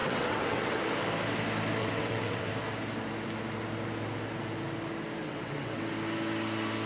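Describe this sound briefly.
A forage harvester chopping whole-crop silage and a Fendt tractor pulling a silage trailer alongside it, their engines running steadily under load with a broad hiss over several steady engine tones.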